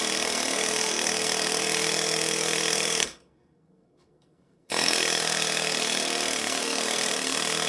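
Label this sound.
power tool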